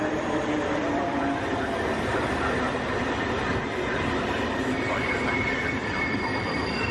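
An electric-hauled passenger train pulls into the platform: the MÁV-Start Class 480 locomotive passes, then its InterCity coaches roll by with steady wheel-on-rail noise as the train slows. A thin high squeal sets in about four and a half seconds in as it brakes.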